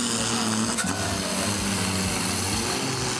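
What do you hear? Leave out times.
Diesel engine of a 3500 kg class pulling tractor running flat out under heavy load as it drags a weight-transfer sled, a loud, steady drone that wavers a little in pitch.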